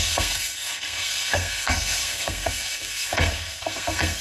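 Paper towel rubbing oil around a frying pan in circles, a steady scrubbing hiss with a few sharp clicks against the pan.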